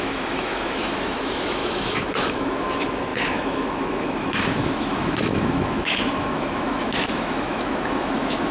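A basketball bouncing and hitting hard surfaces on a netted outdoor court: about seven sharp thuds at irregular intervals roughly a second apart, over a steady background hiss.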